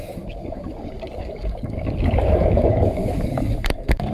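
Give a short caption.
Scuba regulator breathing recorded underwater.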